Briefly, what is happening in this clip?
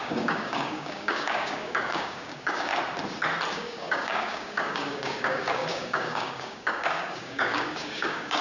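A long table tennis rally.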